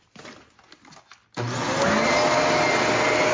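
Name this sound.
vacuum cleaner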